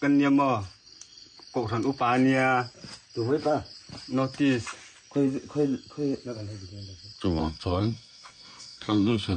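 High, steady trilling of night insects throughout, heard under a man talking in short phrases.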